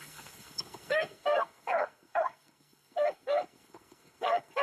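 Beagles barking in short, high calls, about eight of them, mostly in pairs, starting about a second in: hounds giving tongue while working a rabbit's trail.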